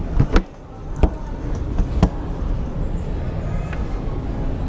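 A few sharp knocks and clicks, two close together about half a second in and then single ones at about one and two seconds, as a motorhome's rear garage locker door is shut and latched, over a steady background of show-hall noise.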